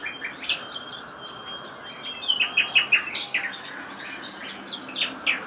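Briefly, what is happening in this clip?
Songbird singing.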